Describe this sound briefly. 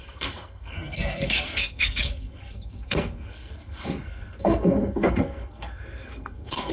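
Refrigerant tubing ends being scrubbed clean for brazing: rubbing and rasping.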